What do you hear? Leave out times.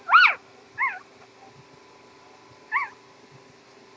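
Newborn puppies squeaking and whimpering while nursing.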